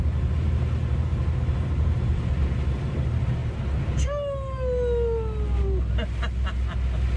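Truck diesel engine droning steadily under load on an uphill climb, heard from inside the cab with road and rain noise. About four and a half seconds in, a sudden rush of air and a falling whistle lasting about two seconds: the turbocharger winding down.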